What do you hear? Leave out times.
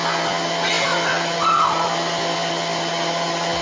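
Steady, whooshing machine noise like a blower or motor.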